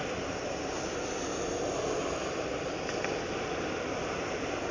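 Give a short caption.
Wind buffeting the microphone.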